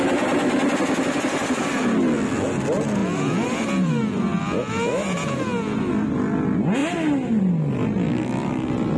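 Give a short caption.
A group of Kawasaki Ninja sport motorcycles running close together, several engines revving at once so that the pitch keeps rising and falling in overlapping sweeps.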